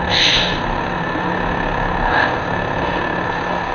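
Luminess airbrush makeup compressor running with a steady hum of several tones, with a brief hiss about half a second in.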